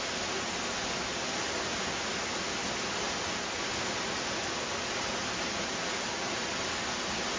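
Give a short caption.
La Fortuna Waterfall's water plunging into its pool, a loud steady rush.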